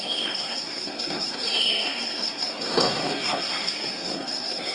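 A sponge squeaking against small plastic pots as they are scrubbed in a basin of soapy water, in several short high squeaks, with water sloshing and a knock of a pot against the basin about three seconds in.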